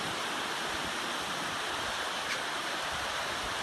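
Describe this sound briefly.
Surf washing up a sandy beach.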